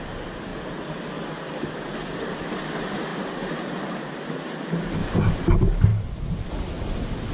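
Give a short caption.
Ocean surf breaking and washing over shoreline rocks, a steady rush of water. Wind buffets the microphone in a few low gusts.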